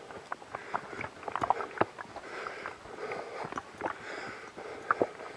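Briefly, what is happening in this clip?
Footsteps along a forest trail.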